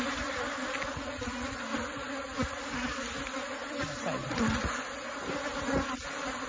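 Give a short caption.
A large number of honeybees from an opened wild colony buzzing in a steady, dense hum while their comb is being cut out, with a few light knocks.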